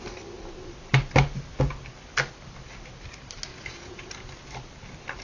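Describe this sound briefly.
Light clicks and knocks of a Sony TC-120 cassette recorder's chassis and case being handled and fitted together by hand.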